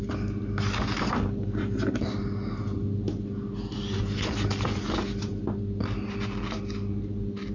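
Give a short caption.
Scissors snipping and paper being handled while washi tape is trimmed on planner pages.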